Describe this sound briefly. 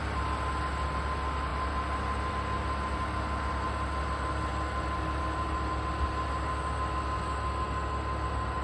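Steady mechanical drone of a Boeing 737-800 airliner and its pushback tug during pushback.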